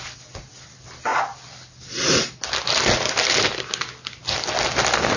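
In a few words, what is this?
fabric rustling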